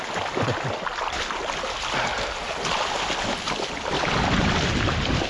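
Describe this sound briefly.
Water splashing and sloshing as a net full of vendace is hauled through shallow river water.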